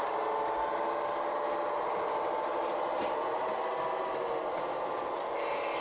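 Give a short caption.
Model trains running on the layout: a steady whine of electric motors and gear drives, with wheels rolling on the rails.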